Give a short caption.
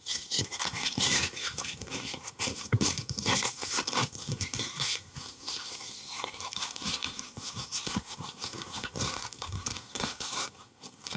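Paper masking tape being peeled off its roll and handled: faint, irregular crackling and rustling with sharp little clicks as the strip comes away.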